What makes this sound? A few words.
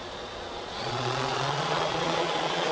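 quadcopter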